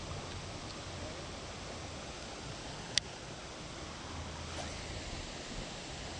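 Steady rushing noise of shallow creek water with wind rumble on the microphone, and one sharp click about three seconds in.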